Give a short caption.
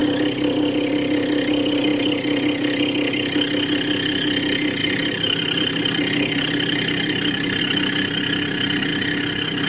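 Small Einhell benchtop metal lathe running with a steady motor and gear whine while turning a brass rod.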